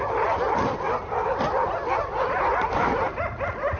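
Several dogs making many short, overlapping high-pitched calls.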